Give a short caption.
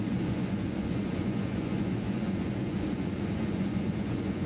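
Steady cabin rumble inside a Boeing 777-300ER taxiing, with its GE90 engines at low taxi power and the airframe rolling along the taxiway.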